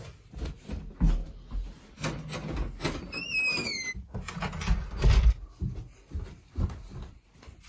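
Footsteps thudding down wooden stairs, with a door opening and its hinge giving one short squeak that falls slightly in pitch about three seconds in.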